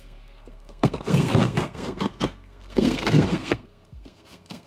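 Packing tape being torn from a large cardboard box as it is opened: two rough, scraping tears, the second shorter, with a click just before them.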